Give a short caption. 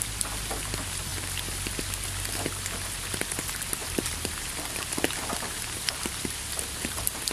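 Steady rainfall: an even hiss with many separate drop hits scattered through it, over a low rumble.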